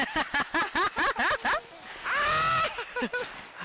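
A man laughing hard in quick bursts. About halfway through comes one long high-pitched shriek, then more short laughs.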